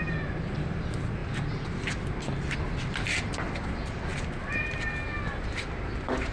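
A kitten meowing twice: a short arching meow right at the start and another about four and a half seconds in, with scattered light clicks and taps between them.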